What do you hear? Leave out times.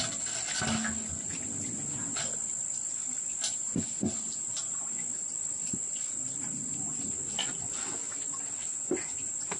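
A steady, high-pitched insect drone, with scattered short clicks and knocks from handling things nearby.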